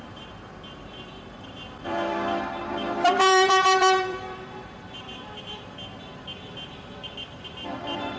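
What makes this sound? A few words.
vehicle horn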